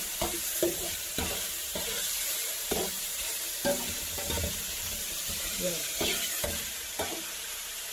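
Chicken pieces sizzling in hot oil in a wide metal paella pan, with a wire skimmer scraping and clicking against the pan bottom in short irregular strokes as the pieces are searched and turned.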